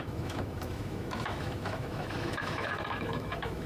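Light, irregular clicks and ticks from a sewing machine and the fabric being handled as a buttonhole is finished, with a quick run of ticks in the second half.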